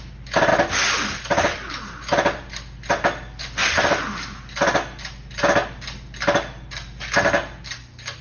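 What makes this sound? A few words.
hydraulic press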